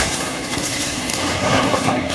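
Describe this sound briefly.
Stick (MMA) welding arc crackling steadily as a coated electrode burns onto square steel tubing.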